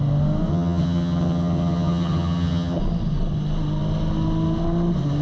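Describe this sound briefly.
Porsche GT3 Cup rally car's naturally aspirated flat-six at full power, heard onboard: the engine note climbs hard through the revs and drops back at each upshift, over and over.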